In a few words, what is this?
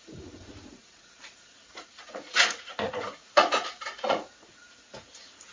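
handling clatter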